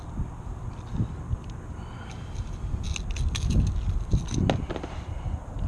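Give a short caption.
Rumbling handling noise on a body-worn camera microphone, with scattered small clicks and scrapes from metal pliers working a lure free of a bass's mouth.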